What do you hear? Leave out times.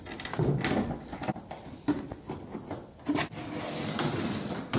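Electrical cable being handled and pulled through wooden framing: irregular knocks, rubs and scrapes against the wood.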